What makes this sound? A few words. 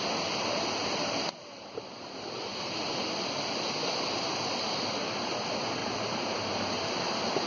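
waterfall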